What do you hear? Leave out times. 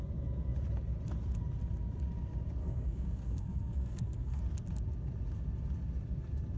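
Steady low rumble of a jet airliner's cabin on final approach and landing.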